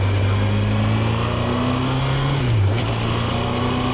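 Honda CB1000R's inline-four engine pulling under acceleration, its note rising slowly, with a brief sharp dip in revs just before three seconds in, as at a gear change, then running on steadily.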